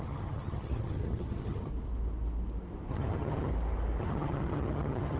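Steady low rumble of city road traffic, stepping up in loudness about three seconds in.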